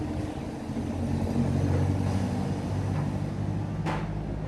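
An engine running at low speed, its pitch wavering slightly, with two knocks near the end.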